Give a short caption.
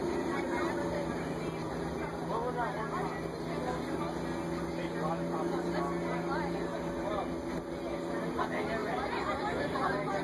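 Crown Supercoach Series II bus engine running under way.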